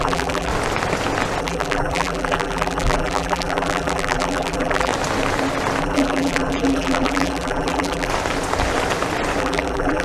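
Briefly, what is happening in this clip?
Steady rain pattering on an umbrella: a dense, even crackle of drops that holds steady throughout.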